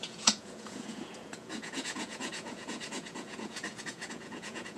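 A 20X The Cash scratch-off lottery ticket being scratched with rapid, short strokes, after a single sharp click about half a second in.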